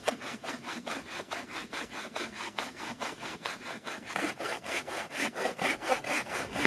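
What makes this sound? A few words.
bow saw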